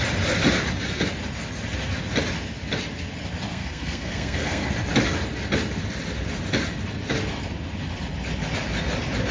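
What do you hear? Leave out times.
Freight train of open-top wagons rolling past close by: a continuous rumble of wheels on rail, broken by irregular clanks and knocks as the wagons pass.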